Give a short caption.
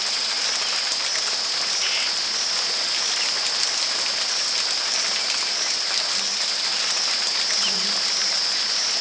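Steady rain falling: an even hiss with scattered faint drop ticks, over a constant high-pitched whine.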